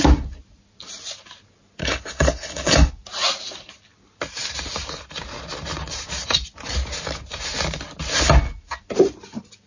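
Cardboard packaging, books and disc cases being slid and pushed back into a cardboard box set and its outer sleeve, with rubbing and scraping throughout. A few sharp knocks break through, the loudest about eight and a half seconds in.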